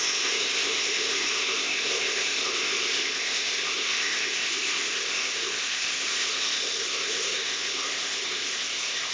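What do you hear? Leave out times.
Rotary sander-polisher fitted with a wire brush, running steadily with a constant motor tone while the brush scours a new wood beam, stripping out the softer grain to give it a weathered texture.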